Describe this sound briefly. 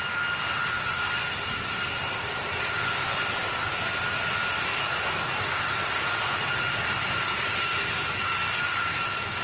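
KC-135 Stratotanker jet tankers taxiing, their CFM56 (F108) turbofan engines running at low taxi power: a steady jet whine with clear high-pitched tones over a continuous rumble.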